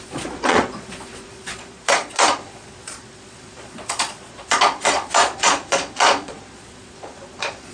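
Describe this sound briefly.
Sharp metal clicks and knocks while the bit in the drill chuck is changed from a centre drill to a tapping-size drill.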